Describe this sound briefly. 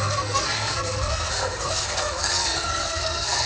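Redcat Gen8 V2 1/10-scale RC rock crawler's electric motor and geared drivetrain whining as it climbs a wooden ramp, the pitch rising and falling with the throttle.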